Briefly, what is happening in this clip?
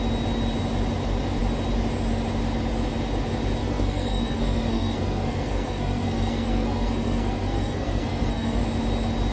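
Heavy diesel engine idling steadily.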